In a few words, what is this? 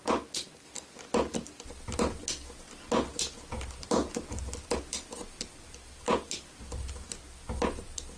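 craft knife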